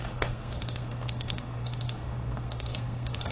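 Light, scattered clicks of a computer keyboard and mouse in small clusters, over a steady low hum.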